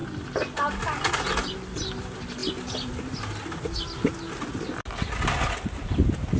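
Doves cooing with small birds chirping, and a louder low rumble about five and a half seconds in.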